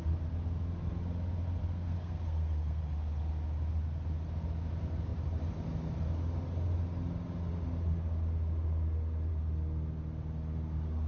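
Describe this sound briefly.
Champion Citabria's four-cylinder piston engine and propeller heard from inside the cockpit during aerobatic manoeuvres: a loud, steady drone whose pitch drifts up and down slightly as power and airspeed change.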